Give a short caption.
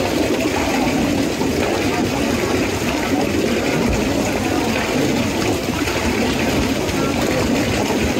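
Hot spring water running and trickling over small cascades, a steady even rush of flowing water.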